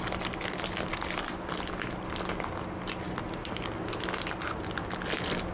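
Plastic wrapping of a ground beef chub crinkling as it is peeled back and the meat is squeezed out: soft, irregular crackles and small ticks.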